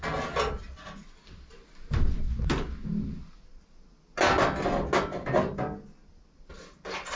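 Clattering, knocking and scraping of sauna-stove parts being handled and fitted by hand, with a longer, louder scrape about four seconds in.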